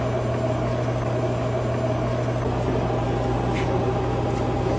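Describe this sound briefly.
Hwacheon Mega 95 CNC gap-bed lathe running with its spindle and chuck turning: a steady machine hum with a strong low drone and fainter higher tones.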